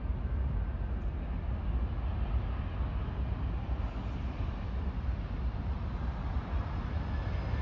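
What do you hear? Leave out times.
Jet airliner engines running.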